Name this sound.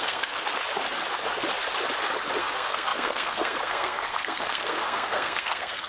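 water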